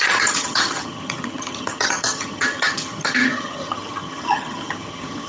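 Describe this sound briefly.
A rapid, uneven run of sharp clicks and taps as a plastic mortar and pestle knock against a small steel mug while crushed garlic is tipped into lemon water.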